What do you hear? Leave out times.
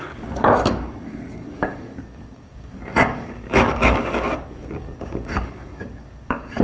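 Chisel paring wood from the bottom of a mortise by hand: a string of short scraping strokes with sharp clicks and brief pauses between them.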